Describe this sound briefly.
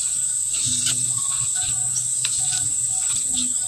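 Steady high-pitched insect chorus droning in a rice field, with faint scattered ticks.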